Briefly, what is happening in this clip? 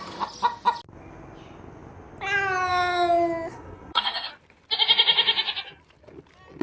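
Goats and sheep bleating: a run of separate calls one after another with short gaps, many of them wavering.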